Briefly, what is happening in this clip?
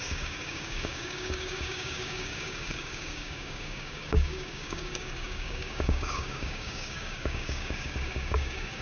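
Go-kart driven around an indoor track, heard from a camera mounted on the kart: a steady hum with a faint whine that rises and falls with speed. A few sharp knocks.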